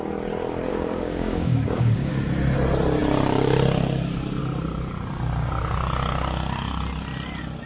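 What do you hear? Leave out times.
Road traffic.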